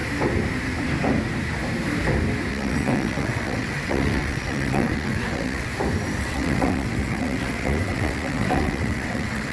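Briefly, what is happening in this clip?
PS Waverley's three-cylinder triple-expansion steam engine running smoothly under way, its cranks and rods turning the paddle wheels with a steady rhythmic beat and a faint steady high tone over the machinery noise.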